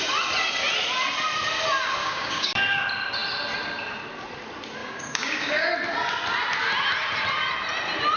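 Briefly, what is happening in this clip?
Indoor handball being played in a sports hall: a ball bouncing on the court floor among voices calling out, echoing in the hall.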